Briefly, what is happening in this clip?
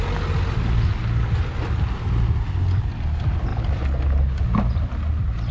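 An SUV towing a small offroad camper trailer drives slowly over a dirt lot: a steady low vehicle rumble mixed with wind on the microphone.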